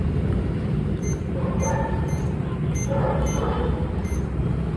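mSwipe card payment terminal beeping with each key press as a number is typed on its keypad: about ten short, high beeps at irregular intervals over a low background hum.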